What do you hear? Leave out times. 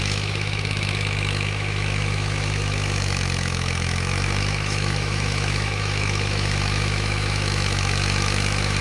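Massey Ferguson 1035 DI tractor's 35 hp three-cylinder diesel engine running under load while tilling, its pitch rising and falling a little.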